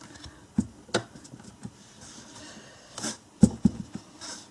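Hand stamping with a clear acrylic stamp block on card stock: a few light taps and soft rustles, then a sharper knock and a quick run of taps about three and a half seconds in as the block is pressed onto the card.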